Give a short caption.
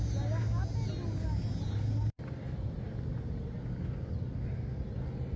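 Outdoor ambience on a city riverside walkway: a steady low rumble with faint voices.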